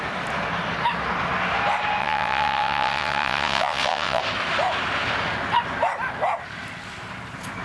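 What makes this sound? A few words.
dog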